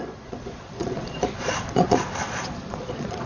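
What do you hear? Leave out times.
Light, scattered clicks and knocks of eggs shifting and bumping against a ceramic bowl as hands feel around in it for an egg.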